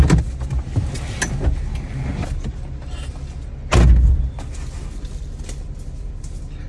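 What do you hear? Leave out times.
Off-road vehicle's engine idling steadily while stopped.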